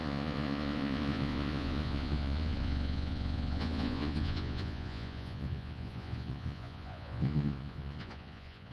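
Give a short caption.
Heavy six-wheel-drive logging truck's engine labouring under load, its revs rising and falling unevenly as it struggles through mud.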